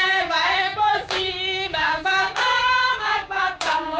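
A group of women singing a hymn together in unison, with a hymn line meaning 'all things are possible with my Father'. Three hand claps land on the beat about a second and a quarter apart.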